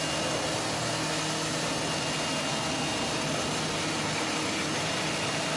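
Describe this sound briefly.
A 1989 Fadal VMC 6030 vertical machining center running, a steady mechanical whir with a constant hum and whine.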